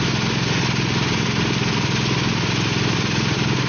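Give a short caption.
Small gasoline engine running steadily, driving a gold trommel whose rotating drum tumbles wet gravel and rocks, with water washing through.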